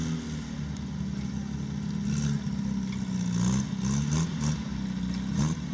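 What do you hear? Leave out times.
Willys jeep's four-cylinder engine working off-road, revving up and down in pitch as it crawls over rough ground.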